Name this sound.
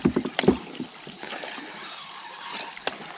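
fish splash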